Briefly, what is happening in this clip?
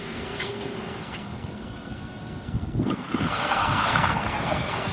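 Small electric drive and bucket motors of a radio-controlled toy wheel loader whining through their gearboxes as it lifts its bucket, reverses and drives forward, starting and stopping in runs.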